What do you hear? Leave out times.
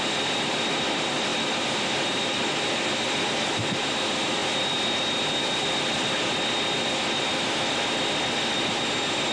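Hastings diesel-electric multiple unit (Class 203) running at speed, heard from the front driving cab: a steady, even rush of running noise with a thin high whine over it.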